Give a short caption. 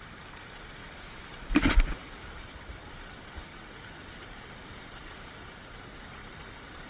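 Steady rush of river water around a small pontoon boat.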